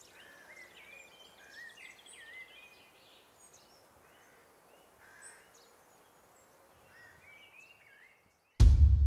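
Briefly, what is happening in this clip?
Several wild birds singing and chirping.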